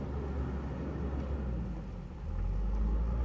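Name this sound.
backhoe loader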